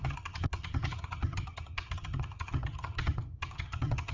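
Fast typing on a Durgod Fusion mechanical keyboard with Cherry MX Speed Silver linear switches: a dense run of keystroke clacks that stops briefly twice.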